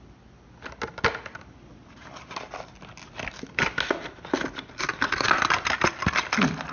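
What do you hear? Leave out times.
Hot Wheels blister pack being torn open by hand: the plastic bubble and cardboard backing crackle and rip in an uneven run of tearing and crinkling.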